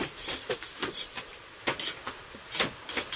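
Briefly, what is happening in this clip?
Rubbing, rustling and tapping of hand food preparation: lavash dough and flatbread being handled and fresh herbs picked over.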